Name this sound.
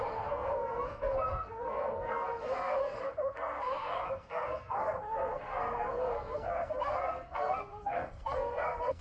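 dogs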